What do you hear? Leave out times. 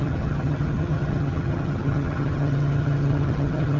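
Steady road noise inside a moving car: the engine's low hum and the rumble of tyres on a snow-covered road, with no change in speed.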